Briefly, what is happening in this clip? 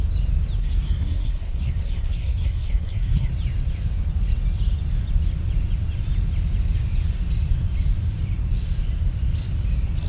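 Outdoor ambience: a steady low rumble with many quick, high chirps scattered throughout.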